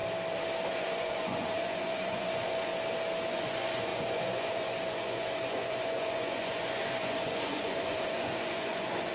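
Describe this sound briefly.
Vacuum cleaner running steadily over carpet: a constant rush of air with a steady whine held at one pitch, and a few faint clicks.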